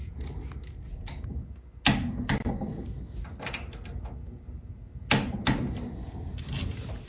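Inch-pound torque wrench ratcheting on cylinder head bolts, a scatter of small ticks with two sharp clicks about one and a half and five seconds in, as the wrench releases at its set torque of around 220 inch-pounds.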